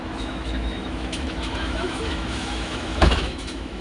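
Interior of a Mercedes-Benz eCitaro G electric articulated bus: a steady low hum under faint passenger voices, with a single loud thump about three seconds in.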